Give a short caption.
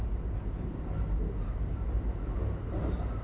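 Electric commuter train running at speed, heard from inside the passenger car: a steady low rumble of wheels and running gear on the rails, with a few brief sharper rattles.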